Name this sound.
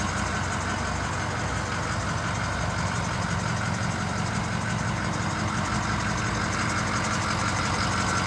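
diesel engine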